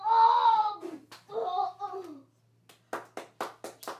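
A loud shout, then a second, shorter vocal sound. Near the end comes a quick run of about six sharp hand claps in under a second.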